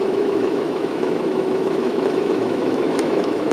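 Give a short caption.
Shuttle bus engine running steadily, heard inside the cabin as the bus pulls slowly out of a parking lot.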